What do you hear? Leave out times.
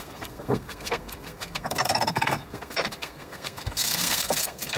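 Stick-welding arc crackling and hissing over a steady hum as two tack welds are laid.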